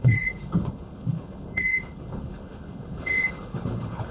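Heart monitor beeping, one short high tone about every second and a half, three times, with faint footsteps between the beeps.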